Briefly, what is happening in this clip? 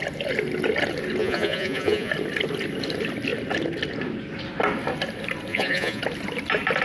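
Tap water running into a ceramic wash basin and down the drain as hands are washed under it, with a few sharp knocks standing out over the flow.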